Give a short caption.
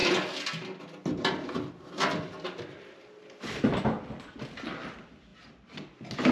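Irregular knocks, scrapes and rustling from objects and bodies moving about in a small wooden room.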